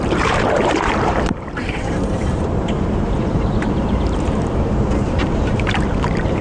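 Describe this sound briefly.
Canoe being paddled: paddle strokes in the water with scattered light knocks over a steady background noise.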